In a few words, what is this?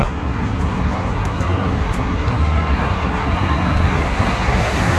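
traffic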